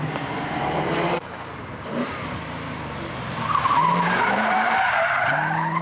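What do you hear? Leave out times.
A Fiat 124 Abarth rally car's engine runs as the car pulls away, its pitch rising and falling with the throttle.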